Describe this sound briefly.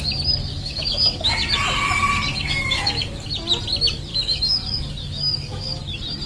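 Red junglefowl clucking and calling over a constant chorus of high, rapid chirping.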